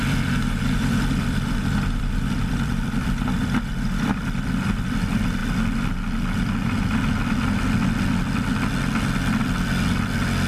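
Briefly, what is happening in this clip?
Storch HS ultralight's engine and propeller running steadily through the takeoff roll on grass and the lift-off, heard from outside the cabin with rushing air.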